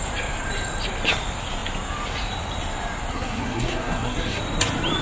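Outdoor ambience: a steady low background noise with a few faint bird calls and some sharp clicks, the clearest just over a second in and near the end.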